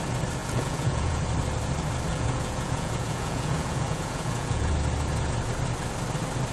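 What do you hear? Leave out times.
Car engine idling with a steady low rumble.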